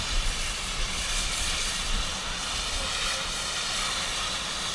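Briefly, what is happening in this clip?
Steam hissing in spells from GWR tank locomotives, with pannier tank 6412 standing and small prairie 4555 drawing in with its train, over a steady high whine of several even tones.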